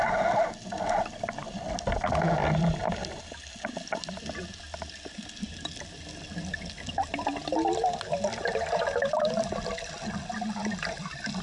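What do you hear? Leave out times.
Underwater sound from an action camera held by a spearfishing diver: rushing water and bubbling, with scattered clicks and knocks.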